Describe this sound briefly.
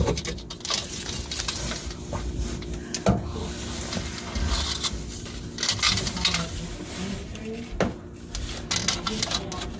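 Irregular clicks, knocks and scrapes of a curtain rod being worked down the narrow gap behind a water heater, bumping against the heater's casing and the wall. A steady low hum runs underneath.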